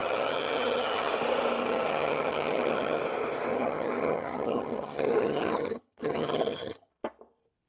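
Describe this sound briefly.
Cordless drill driving an adjustable circle cutter through a board to cut a 66 mm hole, running steadily under load.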